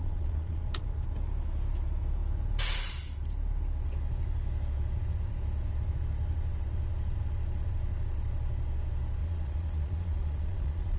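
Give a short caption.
Western Star truck's diesel engine running with a low, steady drone heard from inside the cab.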